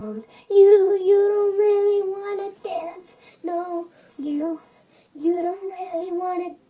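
A young girl singing solo with no accompaniment, holding long notes with a slight waver between short phrases.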